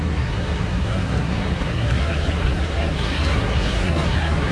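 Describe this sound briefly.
Wind buffeting the microphone, a heavy low rumble.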